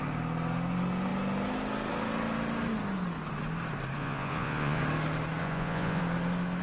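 1995 Ford F-350's 7.3-litre Power Stroke turbo-diesel V8 pulling under acceleration, heard from inside the cab. Its note rises, drops sharply about three seconds in as it shifts up a gear, then rises again and holds steady.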